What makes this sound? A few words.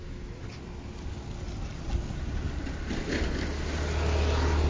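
rumble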